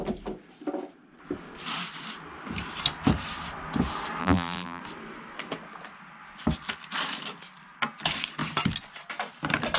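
Rummaging through clutter by hand: scattered knocks and clicks of objects being picked up and set down, with a stretch of sliding, rustling noise as flat sleeves and frames are shuffled across a dusty table.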